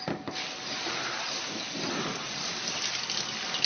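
Water spraying from a hose's spray nozzle onto a fish-cleaning table, a steady hiss that starts about half a second in and stops just before the end.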